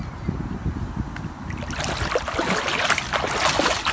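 Wind rumbling on the microphone, joined about halfway through by a close, crackling rustle.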